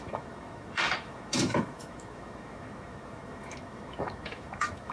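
A sharp click about a second in, then a short muffled sound, and faint small clicks near the end: a glass being handled and sipped from.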